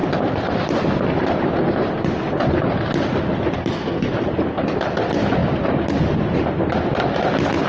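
New Year's fireworks and firecrackers going off all around: many sharp bangs and cracks at irregular moments over a continuous rumble of explosions.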